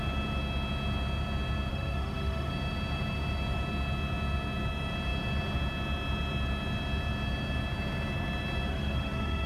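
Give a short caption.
Helicopter in flight, its rotor and turbine engine running steadily: a loud low drone with several constant high whining tones over it.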